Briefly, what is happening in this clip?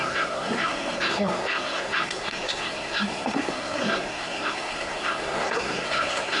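African wild dogs twittering while feeding on a carcass.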